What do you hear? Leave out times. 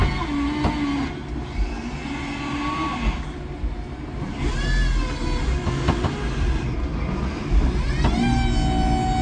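5-ton electric forklift's electric motors whining in several short spurts as the forks and mast are worked and the truck moves, over a steady low rumble.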